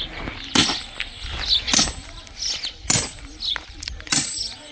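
Sledgehammer driving a steel rebar stake into hard ground: four sharp ringing metal strikes, about one every 1.2 seconds.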